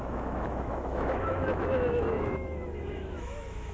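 Wind rumbling on the microphone. Over it, a drawn-out wavering tone slowly falls in pitch.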